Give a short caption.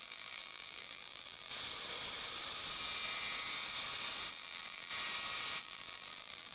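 Mini-mill spindle running with a steady high whine while an involute gear cutter cuts teeth into a brass rod on a dividing head.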